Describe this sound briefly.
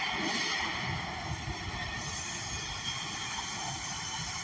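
Breda A650 subway car running through a tunnel, heard from inside: a steady rolling noise of wheels on rail.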